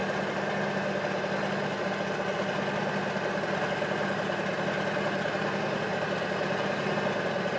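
The engine of a self-propelled thermoplastic road marking machine running steadily as the machine drives along.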